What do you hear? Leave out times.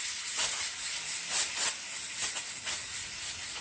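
Compressed-air blow gun blasting air through a cut-open aluminum oil cooler to blow oil and aluminum particles out of its stacked channels. The air hisses in four long blasts with short pauses.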